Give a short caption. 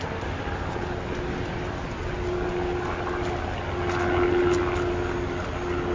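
Busy city street ambience: traffic noise with a steady, engine-like hum underneath.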